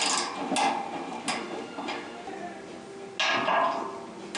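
Snap-on 3/8-inch-drive torque wrench and socket clicking and clinking on the small turbine bearing retainer screws as they are brought to 30 inch-pounds. A short ratcheting rasp at the start, a few light metal clicks, and one sharper click about three and a half seconds in.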